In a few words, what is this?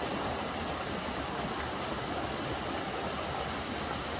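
rushing noise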